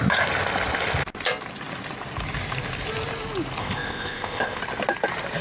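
Steady hiss of a pot of frogs steaming over an open fire, with a few sharp metal clinks of tongs and lid against a steel plate and pot.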